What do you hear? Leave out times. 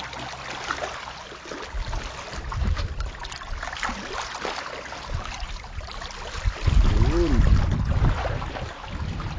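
Shallow seawater trickling and splashing over a rocky reef flat as someone wades through it, with scattered small clicks.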